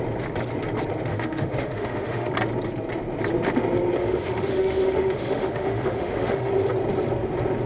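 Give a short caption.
Ride-on miniature railway train running along its track.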